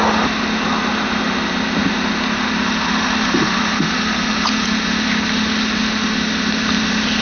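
Distant Conrail diesel-electric locomotives in dynamic braking on a downgrade, heard as a steady drone with a low hum as the hopper train approaches.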